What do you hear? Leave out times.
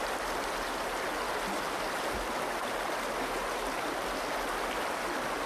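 The Virgin River flowing shallow over a cobble bed, a steady rushing of water.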